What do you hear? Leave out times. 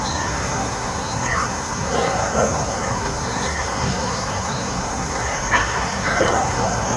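Outdoor ambience: a steady high hiss under scattered short chirps.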